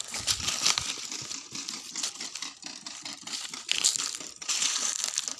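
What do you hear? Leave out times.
Footsteps crunching and crackling through dry crop stubble and straw on tilled soil: an irregular rustle of many small crackles.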